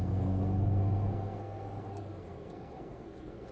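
Car engine pulling with a steady low hum heard from inside the cabin, then dropping away about a second in as the throttle eases off.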